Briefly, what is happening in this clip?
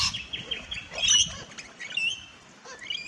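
A flock of parrots, rainbow lorikeets and crimson rosellas, screeching and chattering over one another, with many short rising and falling calls.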